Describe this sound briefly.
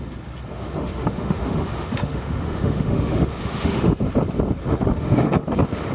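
Heavy wind buffeting the microphone on a small boat moving over choppy water, with the boat's motor running under it.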